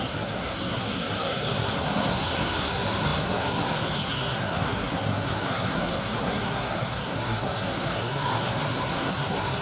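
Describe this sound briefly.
Steady road traffic, mostly motorcycles and cars going by, with one louder vehicle passing late on.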